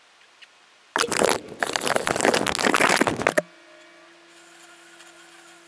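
Loud rustling, scraping and knocking of a hand gripping and moving the camera right against its microphone, lasting about two and a half seconds and stopping abruptly. A faint steady low hum follows.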